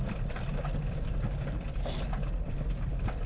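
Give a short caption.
Motorcycle engine running at a steady cruise, with tyre and road noise and occasional knocks and rattles from bumps in the lane.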